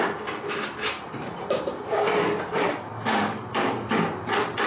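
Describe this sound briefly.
Plastic dinosaur action figures, a Mattel Scorpios Rex among them, knocking and clattering against each other and the tabletop in a series of sharp knocks.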